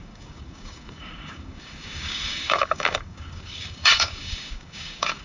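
Small hand-held kit being handled: a soft rustle, then a few sharp clinks, several close together about two and a half seconds in, the loudest pair about a second later and a fainter one near the end.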